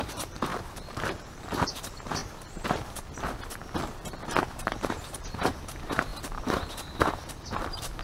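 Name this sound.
footsteps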